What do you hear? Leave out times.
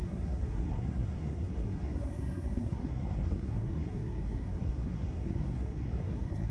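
Steady low roar inside the cabin of a Boeing 737-800 on final approach, its CFM56-7B turbofans and the rushing airflow heard from a window seat behind the wing.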